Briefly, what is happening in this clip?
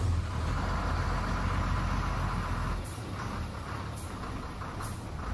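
Lorry's diesel engine running with a steady low hum while the truck is manoeuvred.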